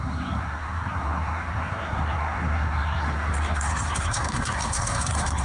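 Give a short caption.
Outdoor backyard ambience.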